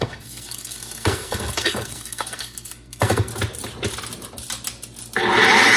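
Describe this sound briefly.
Scattered knocks and clatter.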